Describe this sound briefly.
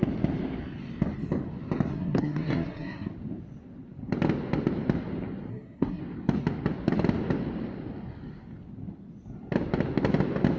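A fireworks display.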